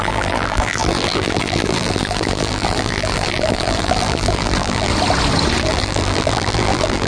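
Steady trickle of running water, with a few short splashes and scrapes from an Akita pawing and nosing at a shallow muddy puddle, the first about half a second in.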